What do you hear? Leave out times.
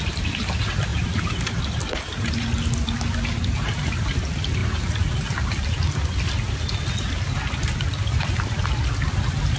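Outdoor background sound: a low steady rumble with faint scattered bird chirps.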